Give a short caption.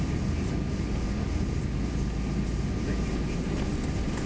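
Cabin noise of a Boeing 777-200ER taxiing: a steady low rumble from the engines and the wheels rolling on the taxiway, with a steady thin whine above it.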